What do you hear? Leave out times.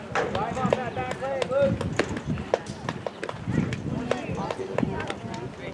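Youth baseball players and coaches calling out across an open field, the words not clear, with many short sharp clicks scattered throughout.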